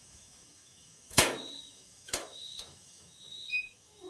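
Two sharp clicks about a second apart from the door's metal bolt being drawn back to open it, with crickets chirping faintly.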